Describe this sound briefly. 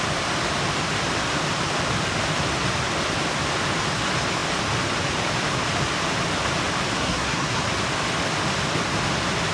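Small creek cascade pouring steadily into a shallow pool, an even, unbroken water noise.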